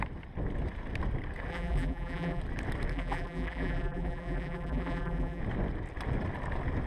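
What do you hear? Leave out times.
Commencal Supreme downhill mountain bike descending a rocky gravel trail: a continuous rumble of tyres over stones with scattered sharp rattles and clicks from the bike, under heavy wind buffeting on the camera microphone.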